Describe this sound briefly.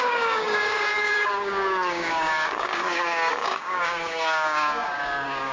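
2013 Mercedes Formula 1 car's 2.4-litre V8 screaming at high revs around the circuit. Its pitch climbs and falls over and over through gearshifts and corners.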